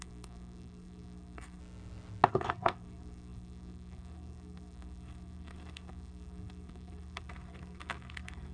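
Glued cardstock pieces being handled and pressed together by hand: scattered light clicks and rustles, with a louder cluster of sharp crackling taps about two seconds in, over a steady low hum.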